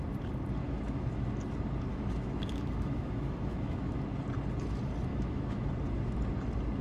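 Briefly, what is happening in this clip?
Steady low hum of a parked car heard from inside the cabin, with faint, scattered chewing and biting clicks of fried chicken being eaten.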